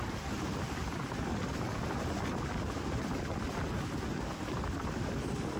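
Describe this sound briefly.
Motorboat under way at speed on its outboard motor: a steady, loud rush of wind over the microphone and water against the hull, with the engine's drone faintly beneath.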